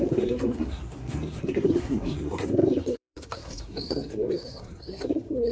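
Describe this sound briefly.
Domestic pigeons cooing, several birds overlapping in a continuous run of low, repeated calls.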